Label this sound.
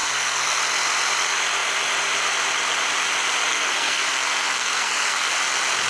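jigsaw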